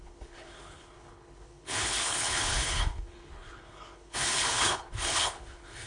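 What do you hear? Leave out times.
A man breathing out hard close to a phone microphone: six loud, breathy exhales.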